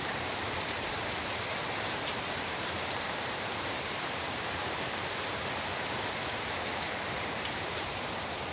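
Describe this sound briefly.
Steady hiss of heavy rain falling.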